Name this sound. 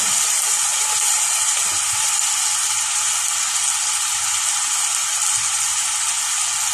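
frying food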